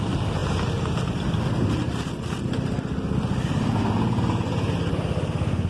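Wind rumbling on the microphone and road noise from riding a bicycle along a wet road, with cars driving alongside. The rumble is steady throughout.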